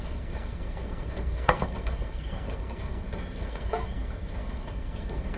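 A few light knocks of small metal cookware being handled and set down on a wooden table, the loudest about one and a half seconds in and another about three and a half seconds in, over a faint low hum.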